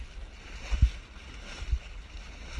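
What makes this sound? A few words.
wading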